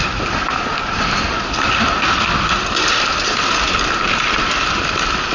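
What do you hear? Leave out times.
Wheelchair rolling across a hard tiled floor.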